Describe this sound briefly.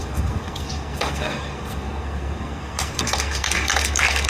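Tennis ball struck by rackets during a rally on an outdoor hard court: a series of sharp pops.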